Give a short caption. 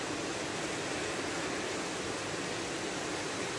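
Heavy rain pouring steadily onto a paved street, a dense, even hiss that holds at the same level throughout, with no thunder claps.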